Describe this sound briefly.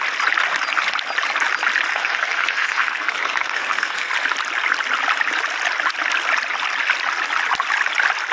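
Spring water trickling and running steadily along a moss-covered limestone tufa channel.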